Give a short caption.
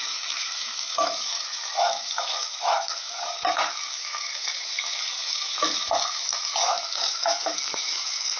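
Lamb pieces and chickpeas frying in oil in a pan over low heat, a steady sizzle, with occasional clicks and scrapes of stirring in the pan, mostly in the first two thirds.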